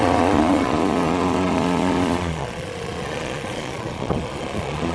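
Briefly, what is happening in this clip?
Quad bike engines running and revving as they are ridden over sand, the engine note rising and falling again and again, over a steady rush of wind noise.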